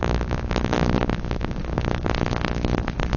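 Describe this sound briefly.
Steady static hiss with irregular crackles and clicks: background noise on the soundtrack of a silent film transfer.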